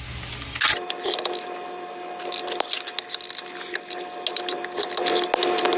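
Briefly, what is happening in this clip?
Quarter-inch click-type torque wrench on a chainsaw's cylinder bolts.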